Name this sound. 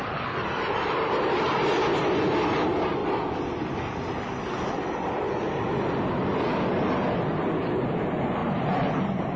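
jet engine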